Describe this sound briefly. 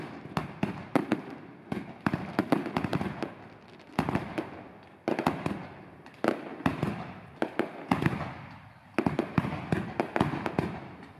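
Aerial fireworks display: a continuous barrage of shell bursts, rapid bangs following one another with no pause.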